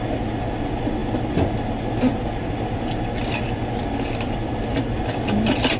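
Air conditioner and fan running: a steady hum of moving air. A few faint light clicks come around the middle and again near the end.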